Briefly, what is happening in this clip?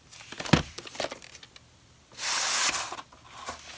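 VHS cassette handled and slid out of its cardboard slipcover sleeve.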